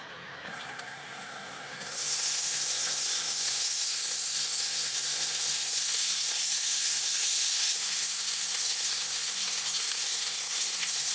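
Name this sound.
frying pan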